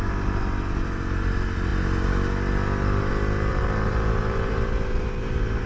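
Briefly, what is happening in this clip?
Bajaj Dominar 400's single-cylinder engine running steadily at cruising speed.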